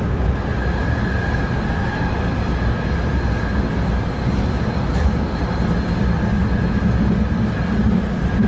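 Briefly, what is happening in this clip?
Subway train car in motion.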